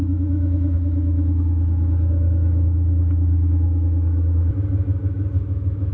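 Chevy S10 pickup's engine idling, heard at its exhaust as a steady deep rumble that turns choppier about four and a half seconds in.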